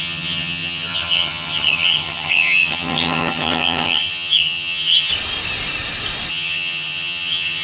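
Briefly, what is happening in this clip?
Small birds chirping in quick high clusters again and again.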